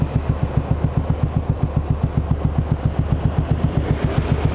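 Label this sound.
motorcycle engine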